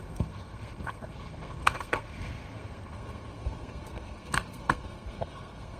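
Kick scooter rolling over asphalt and concrete pavement: a steady low rumble from the small wheels, broken by about seven sharp clicks and rattles at irregular times.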